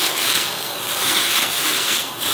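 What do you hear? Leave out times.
Thin plastic bag crinkling and rustling as pieces of marinated fish are put into it with corn flour.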